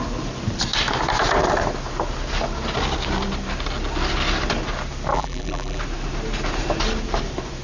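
Coloured pencil shading on paper: faint, quick scratchy strokes and light taps, busiest about a second in and sparser after.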